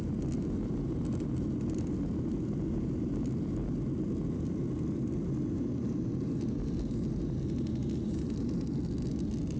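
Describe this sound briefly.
Jet airliner's engines at takeoff power, heard from inside the cabin over the wing: a loud, steady, deep rumble through the takeoff roll, lift-off and initial climb.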